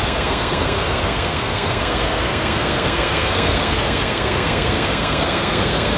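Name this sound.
freight train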